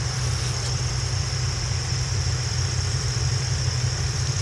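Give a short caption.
Nissan Altima engine idling steadily, with a steady high-pitched tone alongside.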